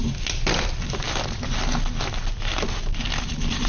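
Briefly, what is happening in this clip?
Blocks of gym chalk crushed and crumbled in bare hands: continuous crunching and crackling, with a few sharp snaps as larger pieces break.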